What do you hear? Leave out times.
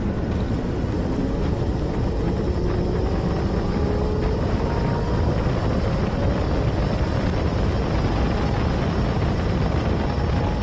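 Electric land-speed streamliner motorcycle at full acceleration: the electric motor's whine rises steadily in pitch over a heavy, constant wind roar.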